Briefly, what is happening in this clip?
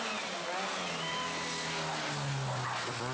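Rally car engine at high revs.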